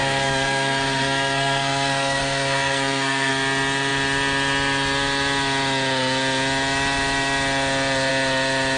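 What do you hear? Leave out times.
Stihl 070 two-stroke chainsaw held at full throttle while ripping lengthwise through a log in a freehand milling cut. The engine note stays steady under load, sagging slightly in pitch now and then as the chain bites harder into the wood.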